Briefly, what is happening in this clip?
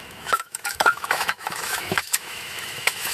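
Small hatchet splitting firewood into kindling.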